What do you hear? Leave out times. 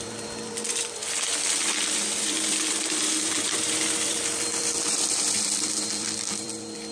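Vacuum cleaner running steadily, its motor hum wavering slightly in pitch, with crunching and crackling as it sucks up dirt.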